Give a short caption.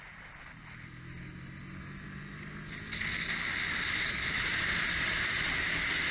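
Onboard sound of a Kawasaki Ninja parallel-twin sport bike at speed.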